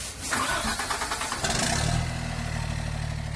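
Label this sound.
truck engine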